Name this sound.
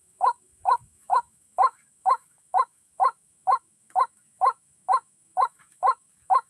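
waterhen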